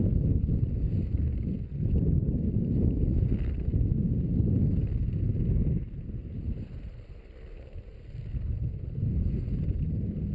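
Wind buffeting the camera microphone: a loud, gusting low rumble that eases off for a couple of seconds around the middle, then picks up again.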